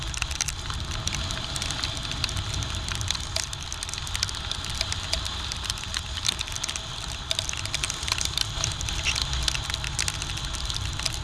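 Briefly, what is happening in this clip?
Motorcycle riding at speed in rain: wind rushing over a body-mounted camera as a heavy low rumble, with a steady crackle of raindrops hitting the camera and the rider's rain jacket, and the bike's engine running underneath.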